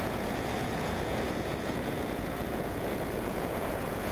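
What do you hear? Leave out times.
Paramotor engine and propeller running steadily at cruise power.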